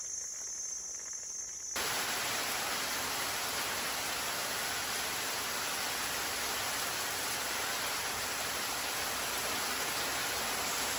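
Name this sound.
rain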